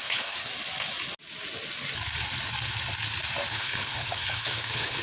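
Chopped capsicum and onion sizzling steadily as they fry in an aluminium kadhai over a wood fire, with a few faint crackles. The sound drops out for an instant about a second in, and a low hum joins shortly after.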